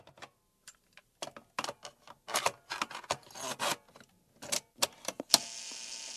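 A run of irregular sharp clicks and short rattles, turning into a steady faint hiss about five and a half seconds in.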